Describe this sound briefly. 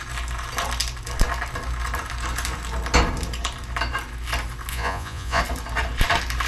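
An egg sizzling in hot oil in a small Sori Yanagi cast-iron skillet, frying to a browned, crisp finish. A metal spatula scrapes and clinks against the pan now and then as the egg is turned.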